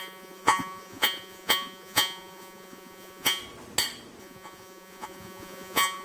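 Mallet blows on an alternator's end housing to knock the rotor free: five sharp hits about two a second, then three more after a short pause, several leaving a brief metallic ring.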